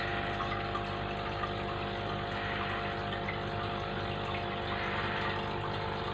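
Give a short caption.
Aquarium pump running with a steady hum over the even wash of moving water, with a few faint clicks.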